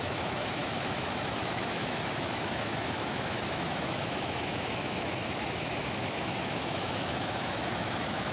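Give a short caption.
Waterfall.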